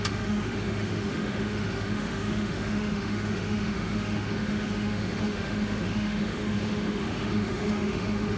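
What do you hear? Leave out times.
New Holland combine harvester running steadily with its unloading auger on, emptying soybeans into a grain wagon, heard from inside the cab as a steady drone. A few brief clicks stand out over it.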